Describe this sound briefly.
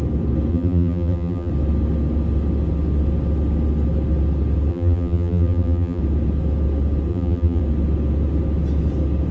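Steady, loud cabin noise of an Airbus A320-family jet airliner climbing after take-off: a low rumble of engines and airflow with a faint hum running through it.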